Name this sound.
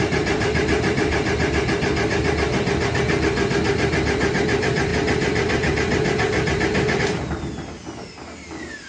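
diesel engine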